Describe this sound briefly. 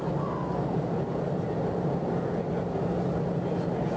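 Airliner cabin noise in flight: a steady roar of engine and airflow with a constant low hum, and a couple of faint clicks.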